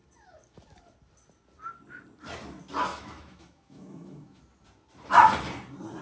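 American Cocker Spaniel puppy whining with a couple of short high whines, then barking twice, the second bark, about five and a half seconds in, the loudest.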